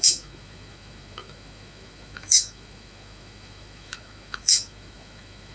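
Three short, sharp clicks about two seconds apart from an Alcatel OT-880 touchscreen phone as its menus are tapped through. Each click has a brief tail, and fainter ticks come in between.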